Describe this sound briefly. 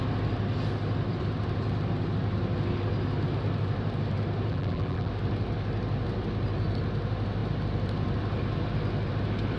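Steady engine drone and road noise inside a large vehicle's cab while driving, with a strong low hum that holds at one pitch.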